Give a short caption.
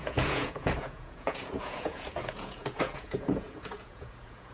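Cardboard box and packaging being handled as a new laptop is unpacked.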